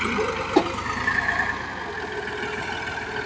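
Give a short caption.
Massey Ferguson 260 tractor's diesel engine running steadily as it pulls a potato planter.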